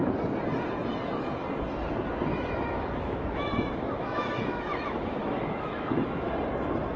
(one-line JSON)
{"title": "NEW YEAR Fireworks 1800-078 Lisboa, Portugal - 2021 NEW YEAR Fireworks", "date": "2020-12-31 23:53:00", "description": "New year 2021 fireworks. Recorded with a SD mixpre and a AT BP4025 (XY stereo).", "latitude": "38.76", "longitude": "-9.12", "altitude": "95", "timezone": "Europe/Lisbon"}